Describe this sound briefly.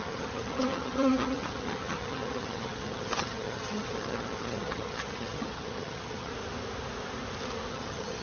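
Honeybees buzzing steadily around an opened hive as their brood frames are lifted out: a continuous low hum.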